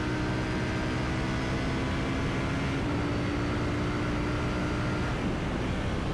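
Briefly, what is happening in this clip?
KTM Duke 790 parallel-twin with an aftermarket Austin Racing exhaust, pulling hard under acceleration.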